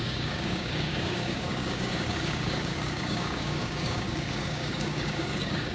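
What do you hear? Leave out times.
Pressure washer engine running steadily.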